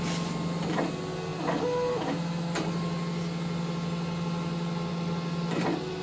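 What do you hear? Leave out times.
High-speed engraving spindle on a Grizzly G0705 mill running with a steady hum.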